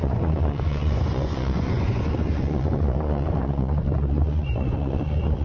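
Loud, steady rush of wind on the microphone of a motorcycle moving at speed, with a deep rumble underneath.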